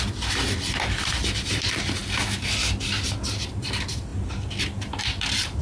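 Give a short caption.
Origami paper being folded and creased by hand: soft rustling and crinkling as fingers slide along the folds.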